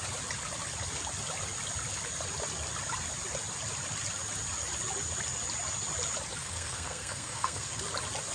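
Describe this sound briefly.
Water of a small irrigation ditch flowing and trickling steadily.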